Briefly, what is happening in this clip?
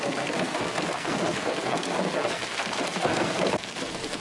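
Hail and heavy rain pelting down in a dense, steady hiss, with hailstones up to about 1.25 inches across striking pavement and shingle roofs.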